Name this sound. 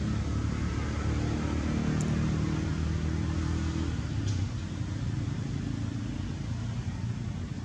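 vehicle engine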